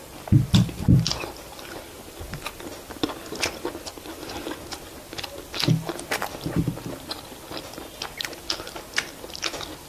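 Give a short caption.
Close-miked eating sounds of semolina fufu dipped in okra soup and eaten by hand: soft chewing, wet mouth sounds and scattered sharp lip smacks.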